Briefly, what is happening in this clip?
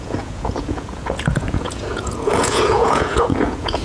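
Close-miked eating sounds of a person biting and chewing raw shrimp.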